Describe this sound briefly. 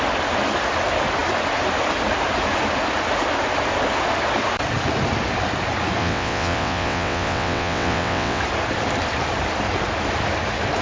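Steady rushing of a stream.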